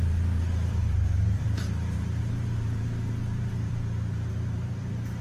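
Steady low mechanical hum, with one faint click about one and a half seconds in.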